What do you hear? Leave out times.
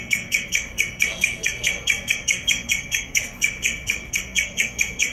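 Guinea pig chirping.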